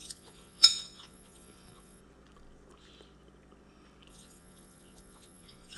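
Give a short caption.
A spoon clinking against a bowl of milk and ice in scattered single strikes, with quiet chewing in between.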